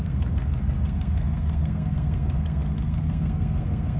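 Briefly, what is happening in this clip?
Street rod and hot rod engines running at low speed as the cars roll past in a slow line.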